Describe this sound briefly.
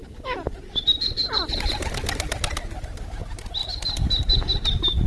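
Birds calling.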